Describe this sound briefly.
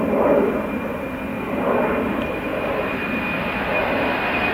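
KLM Boeing 747-400's four General Electric CF6-80C2 turbofans at take-off power on the take-off roll: a steady high whine over a deep rumble, growing louder as the jet comes closer.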